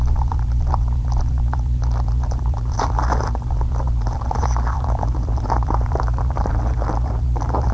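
Foil wrapper of a Pokémon trading card booster pack crinkling and crackling as it is handled and torn open, busiest around the middle. A steady low electrical hum runs underneath.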